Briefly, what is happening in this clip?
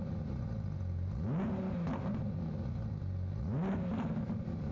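Porsche 992 GT3's 4.0-litre flat-six, fitted with a Soul Performance Competition valved exhaust, being blipped with the car standing.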